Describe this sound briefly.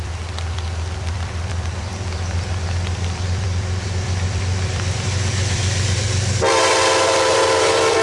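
Amtrak passenger train passing at speed. The diesel locomotive's deep engine drone builds as it approaches.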